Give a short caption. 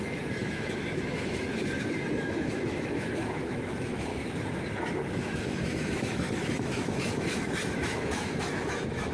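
Heavy freight train of open gondola wagons rolling past close by: a steady rumble of steel wheels on rail with a repeating clatter as the wheelsets pass over the rail joints.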